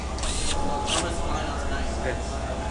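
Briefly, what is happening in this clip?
Factory-floor machinery.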